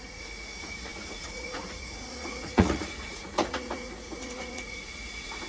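Steady hum with a thin high tone from running dialysis machines, broken by a loud knock about two and a half seconds in and a few lighter clacks just after, as the machine's insides are handled.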